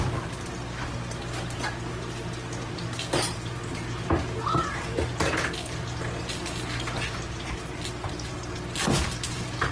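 Kitchen utensils and cookware being handled: a few light knocks and clicks, with one louder knock near the end, over a steady low hum.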